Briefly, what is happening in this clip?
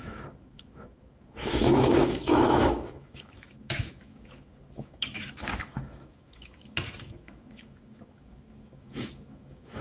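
A man slurping Korean instant noodles into his mouth.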